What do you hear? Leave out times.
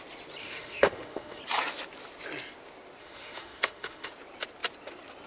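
Hand hammer knocking on rough stones as they are dressed and set in a stone wall: a few sharp, irregular knocks.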